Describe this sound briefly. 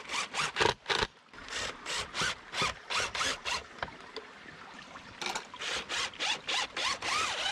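Cordless impact driver driving exterior screws through metal plumber's strap into wood, in two bouts of quick pulsing rattles.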